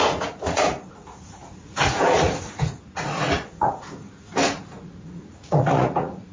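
Plastic packaging being handled and unwrapped: rustling and crinkling in short irregular bursts, with a few light knocks and clicks of a clear plastic container.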